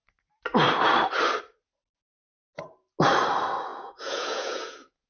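A man breathing hard from the exertion of a heavy overhead log press: two sharp, forceful breaths, each followed by a longer hissing breath.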